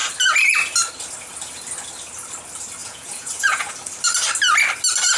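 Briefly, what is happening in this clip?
Pet parrot chirping and chattering in its cage.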